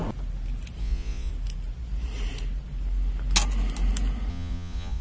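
A few faint, sharp clicks and taps of multimeter test-probe tips touching resistor leads on a test board, the strongest about three and a half seconds in, over a low steady hum.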